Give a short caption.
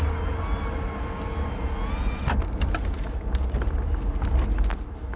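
Car engine and road rumble heard from inside the cabin as the car pulls away and accelerates.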